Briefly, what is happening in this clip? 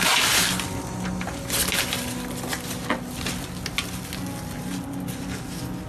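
Packing paper and plastic wrapping crinkling and rustling as they are pulled out of a cardboard box.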